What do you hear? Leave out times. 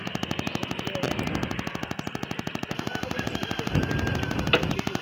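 Motorbike engine running at low speed, a rapid even putter of exhaust pulses.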